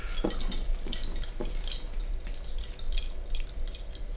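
Small metal Zipfel pendants, student-society medals, clinking and jingling in the fingers as they are handled, with irregular light clinks.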